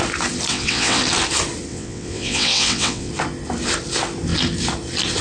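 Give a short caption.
Soapy sponge squeezed and pressed repeatedly in a shallow plastic tray of rinse water: faint, irregular wet squishing and crackling of suds, with dripping water.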